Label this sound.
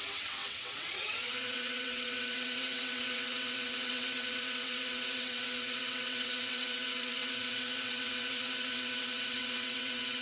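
CNC mill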